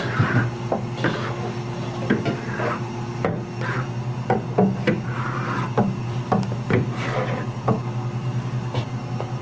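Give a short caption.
A plastic scraper and gloved hands working rice flour in a stainless steel tray: scraping.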